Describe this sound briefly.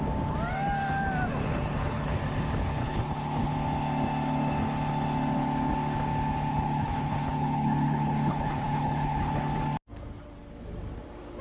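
Small motorboat's engine running, with the rush of water and spray off the hull.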